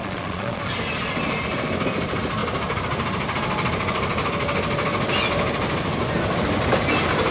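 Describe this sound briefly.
Shay geared steam locomotive working along the track, its steam exhaust and running gear growing louder as it nears and passes.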